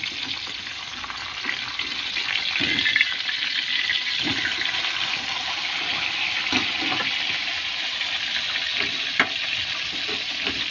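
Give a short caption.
Milkfish pieces sizzling steadily in hot oil in a wok as they are turned, with scattered clicks and scrapes of a metal spatula against the pan.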